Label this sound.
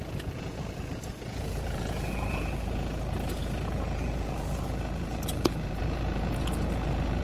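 car engine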